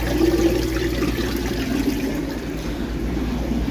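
Running water trickling steadily over a low, steady hum.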